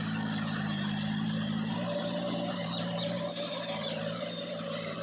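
John Deere 5050D tractor's three-cylinder diesel engine running steadily while working a rotavator, its note dropping slightly about two seconds in.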